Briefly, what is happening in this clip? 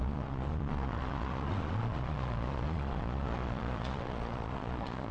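Street traffic noise: motor vehicles running nearby.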